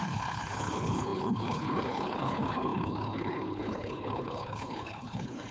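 Diesel engines running steadily: a Mahindra 475 DI tractor pulling off with a trolley loaded with earth, with a JCB 3DX backhoe loader running close by.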